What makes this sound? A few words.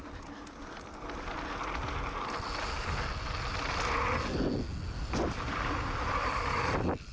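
mountain bike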